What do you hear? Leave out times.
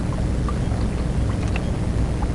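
Small fishing boat (bangka) sitting on calm sea.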